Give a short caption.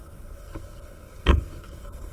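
Irregular sharp knocks of beaks pecking on a wooden platform feeder strewn with sunflower seeds, sometimes in quick runs of three or four, from a pileated woodpecker and an American crow feeding.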